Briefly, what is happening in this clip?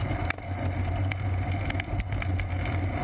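Steady, loud low rumble of wind buffeting and road vibration picked up by a seat-post-mounted GoPro Hero 2 on a moving bicycle, with a few brief clicks.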